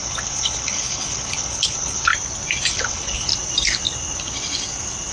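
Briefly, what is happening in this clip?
Water in a shallow bird bath splashing and dripping as raccoons paw and climb in it.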